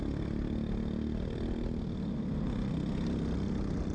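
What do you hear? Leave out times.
Racing kart engines at full throttle heard from onboard, pitch climbing as the kart accelerates and dropping off into the corners over and over.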